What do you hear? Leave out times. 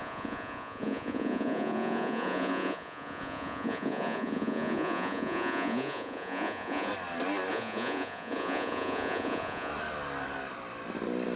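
2018 Yamaha YZ250X's two-stroke single-cylinder engine revving up and down with the throttle while riding, its pitch rising and falling over and over, with a few short drops when the throttle is shut.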